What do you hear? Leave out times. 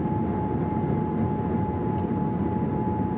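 Cabin noise inside a Boeing 787-8 Dreamliner on approach: a steady rumble of engines and airflow.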